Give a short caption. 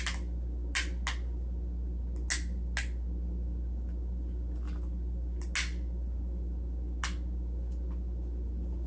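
Sharp plastic clicks from a small toy revolver being worked: scattered single clicks.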